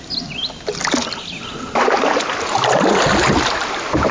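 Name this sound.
kayak paddle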